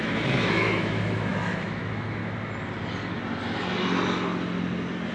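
Road traffic: motor vehicle engines running past, a steady low hum that swells about a second in and again around four seconds.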